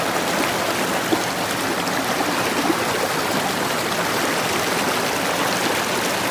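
Shallow stream water rushing and splashing over rocks in a small cascade, close to the microphone, a steady unbroken rush.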